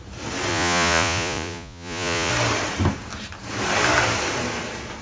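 CNC router gantry pushed by hand along its linear rails, its plastic energy chain rolling and folding with it: three swells of rolling hiss and rattle, each a second or two long, with a knock about halfway through.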